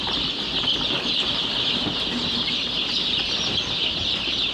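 A large flock of eight-day-old chicks peeping continuously, many overlapping high chirps, with a couple of light knocks among them.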